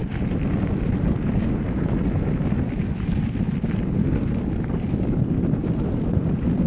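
Wind buffeting the microphone of a 360 camera carried by a mountain biker riding a gravel track: a steady low rumble.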